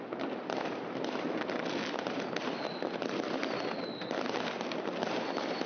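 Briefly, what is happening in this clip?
Fireworks going off in a dense, continuous barrage of bangs and crackling.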